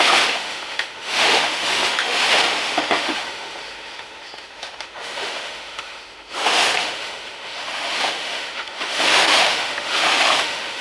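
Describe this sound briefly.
Hand work on wood.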